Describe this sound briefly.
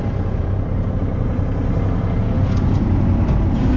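ASV compact track loader's diesel engine running, heard from inside its cab.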